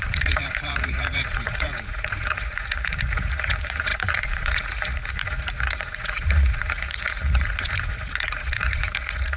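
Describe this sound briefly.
Kayak paddling in rain: the paddle blades splash through the water stroke after stroke while drops tick sharply against the camera housing and gusts buffet the microphone.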